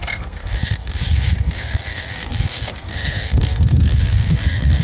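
Fishing reel's drag buzzing as a hooked fish pulls line off against it: a steady high-pitched whir that starts about a second in, stutters briefly twice, then runs on, over low wind rumble on the microphone.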